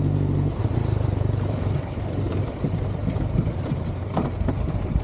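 Jet boat motor running steadily, its sound turning uneven and pulsing about half a second in and then dropping lower. Several sharp knocks against the boat follow in the second half.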